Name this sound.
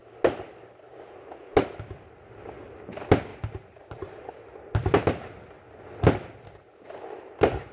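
fireworks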